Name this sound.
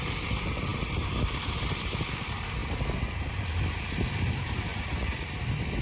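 zip line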